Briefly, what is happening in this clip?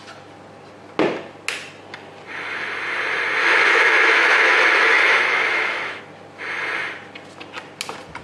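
Surya SHT 5W-2 torch-radio being handled.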